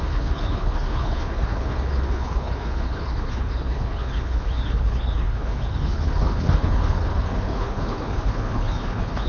all the mornings of the ... - mar 8 2013 fri
8 March, ~08:00